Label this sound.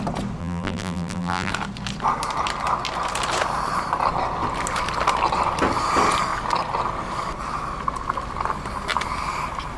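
plastic bag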